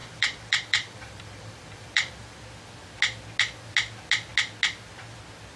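Key-press click sounds of the iPhone Keyboard Free app, played through a Samsung Galaxy S2's speaker as letters are tapped on the touchscreen. About eleven short, sharp clicks come in quick runs, with pauses of about a second between them.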